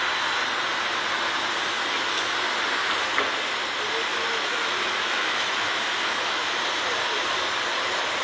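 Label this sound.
engine noise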